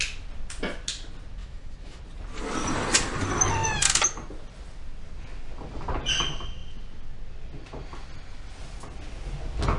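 Elevator call button pressed with a few clicks, then the elevator arriving: a loud mechanical whir about two and a half seconds in, with squeaks falling in pitch, a short high tone a couple of seconds later, and the doors sliding open near the end.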